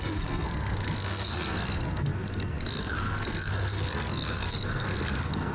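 Spinning reel's drag clicking as a hooked mahi-mahi pulls line off the spool.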